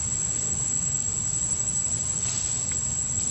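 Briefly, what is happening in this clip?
A steady high-pitched insect drone over a low background rumble, with a few short high chirps scattered through.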